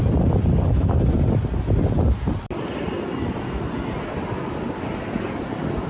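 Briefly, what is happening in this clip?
Uneven low rumble of wind and handling noise on a handheld camera's microphone while walking outdoors.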